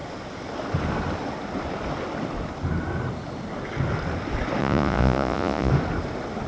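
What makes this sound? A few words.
wind and water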